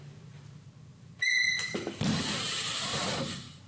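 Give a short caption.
BMX bike riding a wooden indoor ramp.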